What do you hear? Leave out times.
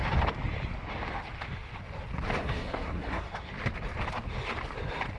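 Wind buffeting an action camera's microphone during a fast mountain bike descent, with tyres rolling over dirt and dry leaves. The bike rattles and clatters over bumps, with quick sharp knocks through most of the run.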